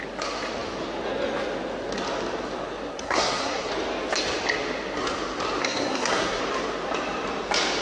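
Badminton rally in a large hall: sharp cracks of rackets striking the shuttlecock, about six from about three seconds in, a second or so apart, over a steady murmur of spectators.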